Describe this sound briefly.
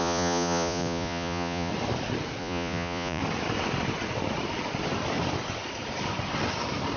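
A motor-driven circular saw blade cutting through an agathis wood log, with a steady grinding cutting noise.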